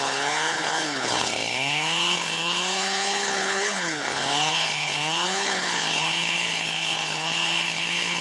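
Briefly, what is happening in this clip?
Husqvarna two-stroke chainsaw running at full throttle while ripping lengthwise along a log. The engine pitch sags and recovers several times as the chain loads up in the cut.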